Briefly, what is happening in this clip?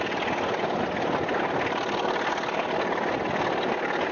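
British Rail Class 25 diesel locomotive's Sulzer six-cylinder engine working steadily under power, heard from the train close behind it, blended with the rush and rail noise of the moving train.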